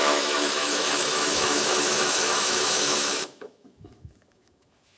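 Handheld power tool spinning a 10 mm socket on an extension to back out the bolt holding the coolant overflow tank. It runs steadily for about three and a half seconds and stops suddenly, followed by a few faint clicks as the socket and bolt are lifted out.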